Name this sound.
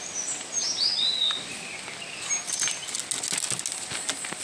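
dog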